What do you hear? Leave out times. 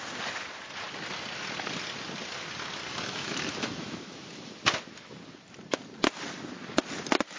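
Aerial fireworks display with shells bursting.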